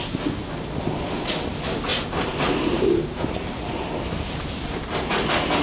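Short, very high-pitched chirps, many of them in quick pairs, repeating about three or four times a second with a brief pause near the middle, over faint rustling.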